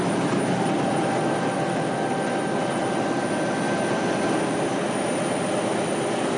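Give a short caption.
Godwin CD500M Dri-Prime pump set running, its diesel engine and centrifugal pump making a loud, steady machine noise.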